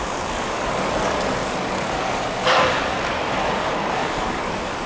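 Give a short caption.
Steady street ambience of a residential neighbourhood: an even hum of distant traffic.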